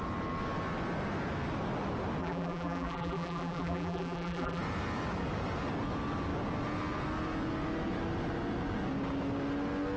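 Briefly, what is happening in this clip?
2021 Yamaha R1's crossplane inline-four, through an Akrapovic full titanium exhaust with a dB killer, at track speed: its pitch climbs and drops back several times as it accelerates and shifts, with steadier stretches between. Loud wind rush on the microphone runs under it.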